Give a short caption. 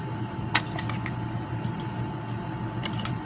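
A metal spoon against a plate and mouth sounds while eating.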